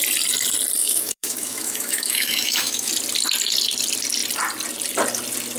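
Whirlpool top-load washing machine filling: water pours from the inlet and splashes onto the dry clothes in the tub at the start of the wash cycle. The sound cuts out for an instant about a second in.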